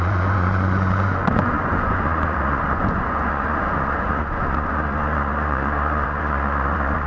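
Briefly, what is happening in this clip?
Stock exhaust of a Hyundai i20 Elite 1.2 four-cylinder petrol engine while driving, heard from just under the rear bumper.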